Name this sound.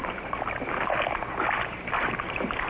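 razor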